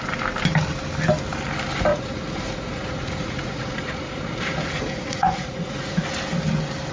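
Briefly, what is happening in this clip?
Beaten egg frying in a nonstick pan for a rolled omelette: a low sizzle with scattered light knocks and scrapes against the pan.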